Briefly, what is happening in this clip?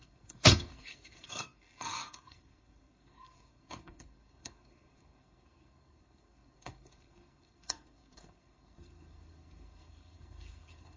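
Scattered metallic clicks, clinks and knocks from a rusty pressed-steel Tri-ang toy truck being taken apart by hand, with a screwdriver working its bent sheet-metal tabs.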